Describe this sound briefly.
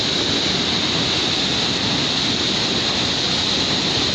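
Attukal waterfall's white water rushing steadily and loudly down its rocky channel.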